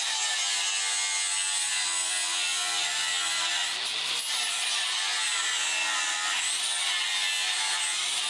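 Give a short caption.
Angle grinder grinding the steel frame rail of a 1936 Ford, its motor whine dipping and recovering as the disc bites into the metal.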